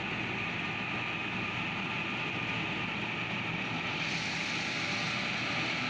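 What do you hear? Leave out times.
Fiat 640 diesel tractor running steadily under load, powering a straw chopper through wheat stubble, the engine and chopper together giving a loud, steady machine noise.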